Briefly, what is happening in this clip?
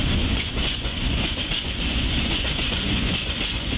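Loaded tank wagons of a freight train rolling slowly past, steel wheels clacking over the rail joints with a steady high-pitched ring over the rolling noise.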